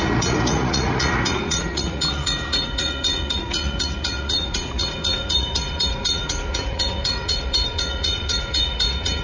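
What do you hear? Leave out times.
Railroad grade-crossing warning bells, among them a Safetran mechanical bell, ringing in rapid, even strokes as the crossing is activated, over a steady low rumble.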